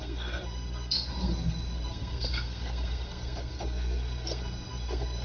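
Meeting-room room tone: a steady low hum with a few faint clicks and light handling noises, such as paper being picked up at the table.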